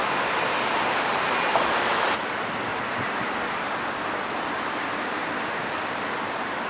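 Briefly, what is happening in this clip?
Steady rush of shallow stream water flowing over stones.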